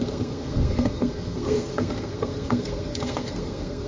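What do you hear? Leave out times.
Hollow plastic toy parts being pressed together and handled, giving light scattered clicks and knocks.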